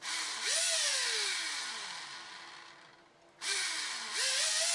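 Traxxas Velineon brushless RC motor, running free with the spur gear removed, throttled up twice: each time a grinding whine climbs quickly, then falls away as the motor coasts down, the second burst rising twice before it fades. The owner is pretty sure the noise comes from a bad motor bearing.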